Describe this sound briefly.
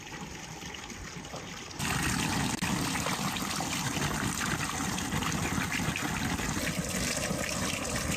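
Running water trickling and splashing, heard across several edited shots.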